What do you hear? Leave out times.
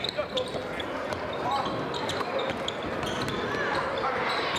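Basketball game sound: a basketball being dribbled and bounced on the court under a steady mix of crowd and player voices.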